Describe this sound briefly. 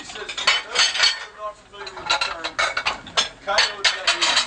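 Dishes and silverware clattering and clinking in a busy kitchen, in quick irregular knocks, with voices underneath.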